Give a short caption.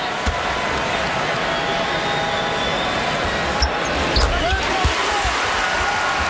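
Basketball bounced on a hardwood court at the free-throw line, a series of short thumps, under steady arena crowd noise.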